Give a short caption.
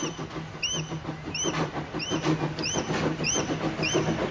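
Bavarian GtL 4/4 (class 98.8) steam tank locomotive 98 886 chuffing steadily as it approaches, the beats growing louder and slightly quicker, with a rhythmic squeak in time with them.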